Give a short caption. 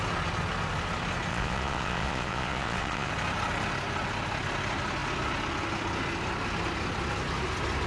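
The Navistar DT466 7.6-litre diesel of a 1997 International 4900 dump truck idling steadily.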